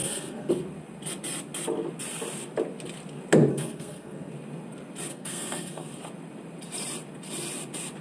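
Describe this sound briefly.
Aerosol can of PB Blaster penetrating oil spraying in short, uneven spurts of hiss, with a few sharp knocks between them. The can is spraying poorly, a can that often won't spray right side up.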